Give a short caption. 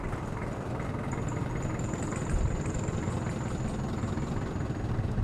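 A motor vehicle's engine running close by, a steady low rumble, with a thin high-pitched whine above it that comes and goes.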